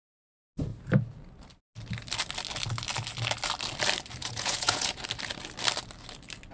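The foil wrapper of a Topps Series 1 jumbo baseball card pack being torn open and crinkled. A short rustle comes about half a second in, then a dense, crackly tearing and crumpling that goes on to the end.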